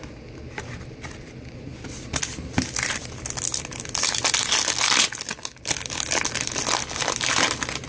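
Foil wrapper of a Panini Prizm trading-card pack being torn open and crinkled by hand, then rustling as the cards are slid out. The irregular crackling starts about one and a half seconds in and comes in two louder spells.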